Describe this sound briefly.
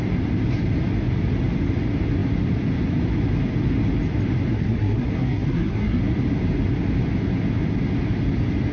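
Steady jet airliner cabin noise inside a Boeing 737-800 on its descent: an even low rumble of airflow and CFM56-7B engines, with a faint steady high tone above it.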